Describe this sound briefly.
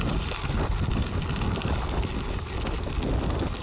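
Wind buffeting the microphone while a tandem mountain bike rolls fast over a gravel track, tyres crunching on the stones, with many small clicks and rattles from the bike.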